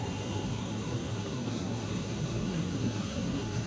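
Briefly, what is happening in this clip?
Thunderbird limited express electric train pulling away from the platform.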